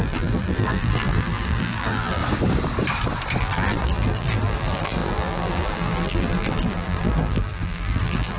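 Strong wind buffeting the microphone in a heavy, uneven low rumble, with scattered short clicks and knocks throughout.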